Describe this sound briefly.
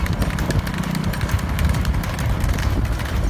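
Hooves of a pair of trotting bullocks clattering rapidly on asphalt as they pull a light two-wheeled cart, over a steady low rumble from the vehicle carrying the camera.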